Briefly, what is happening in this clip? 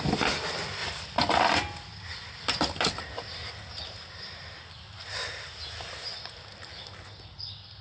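Handling noise of an RC car being gripped and turned over on a metal grating: a few short knocks and rattles.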